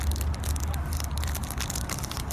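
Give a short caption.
A York peppermint patty's wrapper crinkling and crackling in quick, irregular clicks as it is unwrapped by hand, over a low steady rumble.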